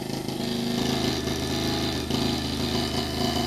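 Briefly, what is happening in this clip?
Strela free-piston thermoacoustic engine running, its spring-returned piston shuttling rapidly in the glass tube with a steady mechanical hum.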